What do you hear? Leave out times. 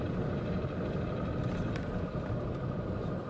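Steady running noise of a MAN concrete mixer truck heard inside the cab: diesel engine and tyre rumble at cruising speed, with a few faint clicks.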